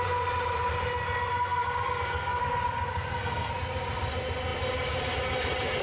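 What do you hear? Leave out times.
Two diesel-electric locomotives hauling a loaded iron-ore train at speed.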